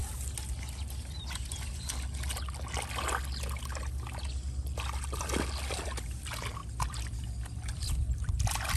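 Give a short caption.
Hands groping and splashing in shallow muddy water, with irregular sloshes and trickles of water, over a steady low rumble.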